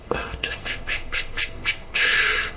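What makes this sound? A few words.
computer mouse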